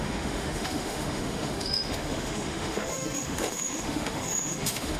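Car driving slowly over a rough dirt road, heard from inside the cabin: steady engine and tyre rumble with a few knocks as it bumps along. Short high chirps sound over it several times in the second half.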